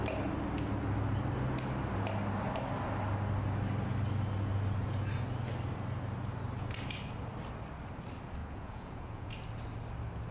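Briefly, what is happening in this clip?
Shards of a smashed porcelain sink being broken up and knocked together by gloved hands, giving irregular sharp clinks and cracks of ceramic.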